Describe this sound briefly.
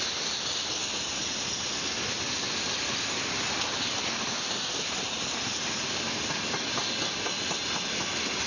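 Freight train of rail tank cars rolling past close by: a steady, loud rumble of steel wheels on the rails, with a repeated clatter as the wheels pass over the rail joints.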